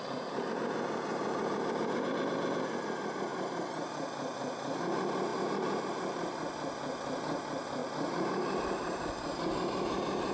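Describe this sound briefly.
Radio-controlled scale Komatsu WA600-6 wheel loader running.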